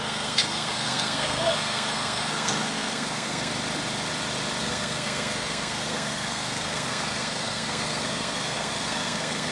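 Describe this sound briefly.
Fire engine's water pump and engine running steadily.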